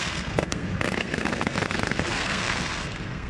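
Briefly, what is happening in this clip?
Aerial fireworks shells bursting overhead.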